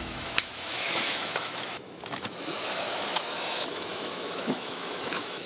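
Hard plastic hair dryer housing parts being handled and fitted together by hand, with a few sharp plastic clicks, over steady factory room noise.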